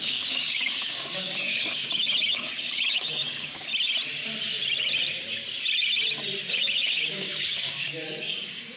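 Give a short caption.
A nest box full of young budgerigars chattering and chirping without a break: a dense, high-pitched twittering of many birds at once.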